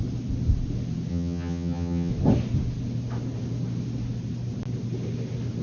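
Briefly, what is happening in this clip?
Steady low hum with soft rustling and bumping of bedding.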